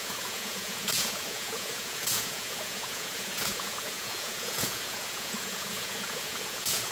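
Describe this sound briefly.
Footsteps pushing through forest undergrowth.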